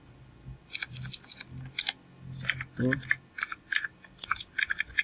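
Typing on a computer keyboard: an irregular run of quick keystrokes starting about half a second in.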